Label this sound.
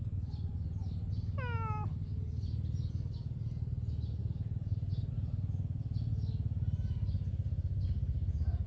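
kitten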